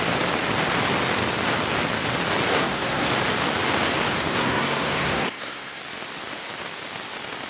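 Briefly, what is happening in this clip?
Stovetop pressure cooker whistling: steam jetting from its weight valve in a loud steady hiss as the cooker reaches pressure.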